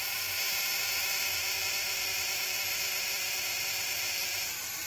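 Minori clockwork camera self-timer running down its delay: the spring-driven escapement gives a steady, even buzzing whir as it counts down toward tripping the shutter.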